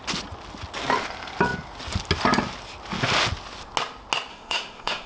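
Hammer tapping a shaft out of a cast iron bandsaw wheel's hub, using a wooden dowel as a drift. A few seconds of handling noise and soft knocks, then a run of five sharp taps, about three a second.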